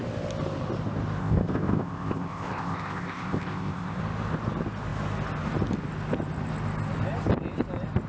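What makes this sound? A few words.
car engine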